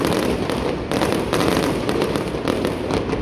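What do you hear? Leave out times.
Aerial fireworks bursting overhead in a dense, rapid crackle of many small pops and bangs.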